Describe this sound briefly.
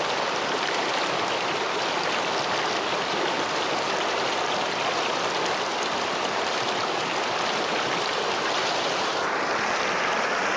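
Shallow river rushing over rocks in rapids, a loud steady wash of water.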